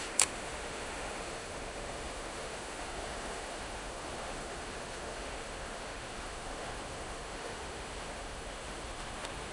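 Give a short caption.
Steady rush of river water flowing over a shallow rapid.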